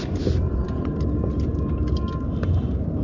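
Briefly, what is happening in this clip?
Scattered light clicks and small knocks of metal fishing gear being handled on the aluminium floor of an inflatable boat, over a steady low wind rumble.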